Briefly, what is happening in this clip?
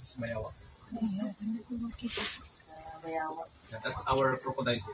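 A steady, high-pitched chorus of insects trilling without a break, with faint talking underneath.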